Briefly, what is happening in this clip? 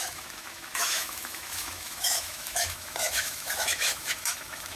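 A metal spoon stirring and scraping cooked rice around a hot pan in irregular strokes, with a low sizzle underneath.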